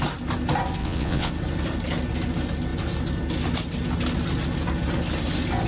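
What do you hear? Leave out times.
The fishing boat's engine running in a steady low drone, with scattered knocks and slaps as skipjack tuna are swung aboard on poles and land on the wooden deck.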